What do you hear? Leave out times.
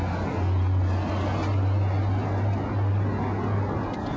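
Chicago 'L' elevated train running on the tracks: a loud, steady low rumble with a hiss of noise over it.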